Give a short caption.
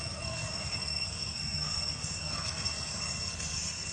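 Steady outdoor ambience.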